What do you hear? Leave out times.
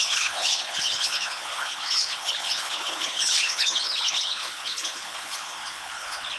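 Mixed cage birds in an aviary chirping and calling, short high chirps coming again and again from several birds at once, over a steady hiss of rain.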